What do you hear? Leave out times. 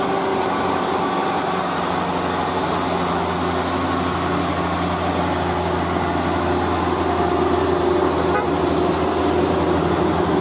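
Diesel engine of a sand-laden Mitsubishi Fuso Canter dump truck pulling hard uphill through a modified 'umplung' exhaust, a loud steady low drone.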